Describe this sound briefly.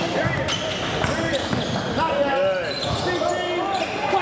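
Basketball game on a hardwood gym floor: the ball dribbling and bouncing, with players and spectators calling out indistinctly, echoing in the large hall.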